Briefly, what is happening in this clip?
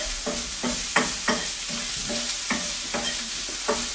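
Food sizzling in a frying pan.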